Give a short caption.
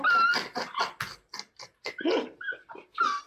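A group of people laughing together in short choppy bursts.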